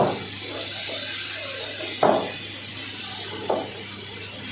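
Butter sizzling faintly in a hot pan as handfuls of grated raw potato are dropped in, with three soft knocks.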